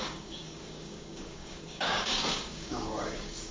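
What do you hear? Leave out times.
A baking dish of chicken parmesan lifted out of the oven and set down on a glass-top electric range.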